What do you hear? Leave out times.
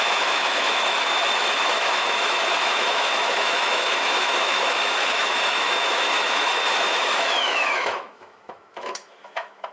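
Electric food processor motor blending cooked chicken liver pâté.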